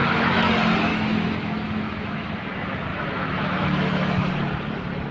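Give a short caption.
Street traffic.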